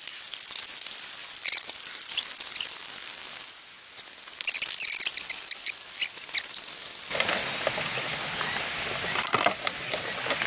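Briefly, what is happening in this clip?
Rustling and scattered sharp clicks and taps as live red swamp crayfish are shaken out of a mesh trap bag into a glass jar, their shells and claws knocking on the glass.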